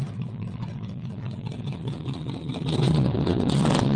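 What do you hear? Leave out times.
Chevrolet 350 small-block V8 exhaust through glasspack mufflers welded straight to the header collectors, idling with a steady rumble.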